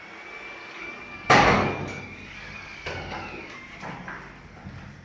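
Aluminium sliding window sashes being slid along their tracks by hand, one knocking hard against the frame about one and a half seconds in, then a few lighter knocks. A thin, high steady whine runs under the first half.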